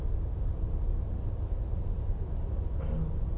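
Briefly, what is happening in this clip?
Steady low rumble of a ship's running engine-room machinery, heard inside the engine control room while the main engine is running.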